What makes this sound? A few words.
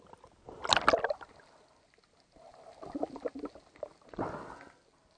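water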